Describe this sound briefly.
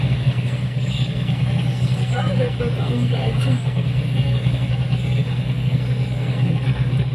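Diesel engine of a New Holland 8060 rice combine harvester running steadily as the machine is driven along a road, a loud, unbroken low drone.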